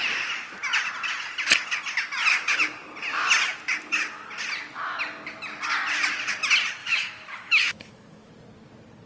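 A large flock of birds calling overhead, many overlapping calls at once, which cut off suddenly about seven and a half seconds in.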